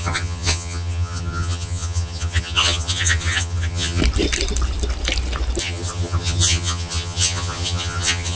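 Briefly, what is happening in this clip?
Puppy chewing and biting on a piece of raw chicken held in a hand, with many irregular small clicks and crunches throughout.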